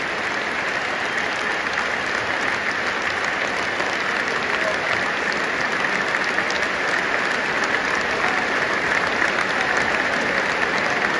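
A large stadium crowd applauding steadily, a little louder near the end.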